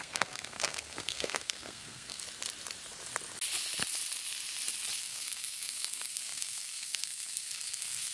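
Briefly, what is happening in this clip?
Eggs and sausages sizzling in a cast-iron skillet over a crackling wood fire.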